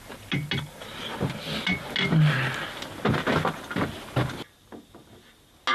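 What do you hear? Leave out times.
Chopsticks clicking and knocking against a bowl during eating, with small mouth sounds.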